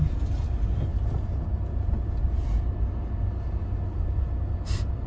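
Car cabin noise while creeping along a snowy road in slow traffic: a steady low engine and road rumble. A brief hiss comes about four and a half seconds in.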